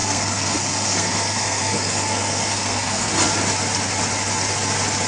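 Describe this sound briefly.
Spinach sizzling steadily in a frying pan on the stove.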